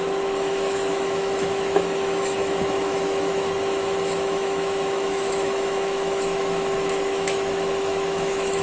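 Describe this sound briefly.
A steady, unchanging motor-like hum with a hiss underneath, and a few sharp clicks of a knife against a steel plate as peeled potatoes are cut into quarters.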